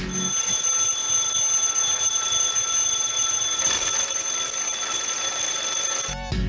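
Twin-bell alarm clock ringing loudly and without a break for about six seconds, then stopping suddenly.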